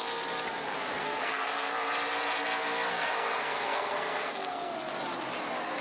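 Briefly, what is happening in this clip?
Several super late model stock cars' V8 engines running hard in a pack, the pitch of each rising and falling as they accelerate, lift and pass.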